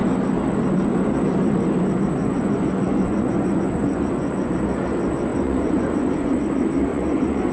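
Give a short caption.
Airbus A320-200's jet engines running at low thrust as it taxis onto the runway to line up.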